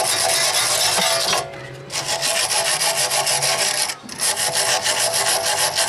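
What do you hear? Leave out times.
Small brass wire brush scrubbed hard back and forth over a rusty steel suspension bolt, scraping the rust off: rapid rasping strokes broken by a few short pauses.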